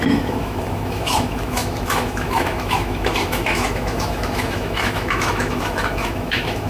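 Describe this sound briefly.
A saluki eating cake crumbs from a plate on the floor: a scatter of small licking, chewing and smacking clicks.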